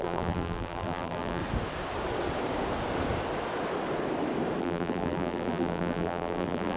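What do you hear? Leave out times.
Whitewater rapids rushing and splashing steadily around an open canoe as it runs through them.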